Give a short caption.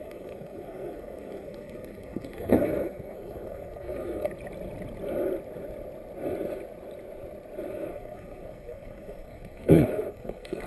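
Muffled underwater sound picked up by a camera below the surface: water sloshing and gurgling in soft swells, with a few dull thumps.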